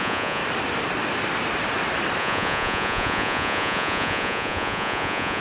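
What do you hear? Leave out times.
Sea surf washing onto a beach: a steady rushing hiss at an even level, with no separate wave breaks standing out.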